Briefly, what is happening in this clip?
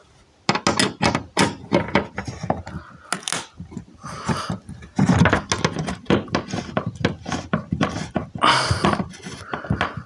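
A screw being tightened by hand while an exit sign's mounting board is fitted to the wall: irregular clicks, knocks and short scrapes of the screwdriver and the sign's parts.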